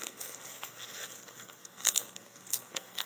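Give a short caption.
Someone chewing popcorn close to the microphone: faint, irregular crunches and crackles.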